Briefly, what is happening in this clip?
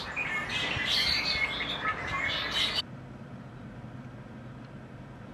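Small birds chirping busily over street noise.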